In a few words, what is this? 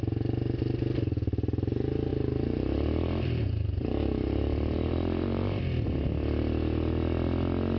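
ATV engine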